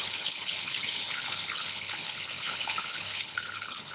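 Tamarind water being poured into a hot pan of oil-fried masala and brinjals, splashing and sizzling with a steady hiss and many small crackles and bubbles, slowly getting quieter.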